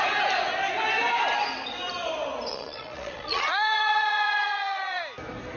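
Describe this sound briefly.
Crowd voices shouting and cheering in a large gym during a basketball game, with a ball bouncing on the hardwood.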